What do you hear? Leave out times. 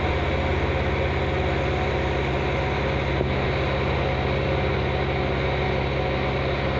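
Milling machine running with an end mill cutting a notch into a thick steel plate: a steady, even machine hum that does not change.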